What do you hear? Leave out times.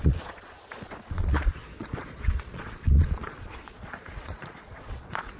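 Footsteps on a dry dirt trail, uneven and irregular, with a few louder thumps.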